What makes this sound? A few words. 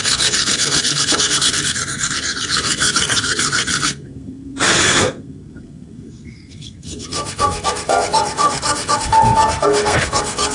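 hand rubbing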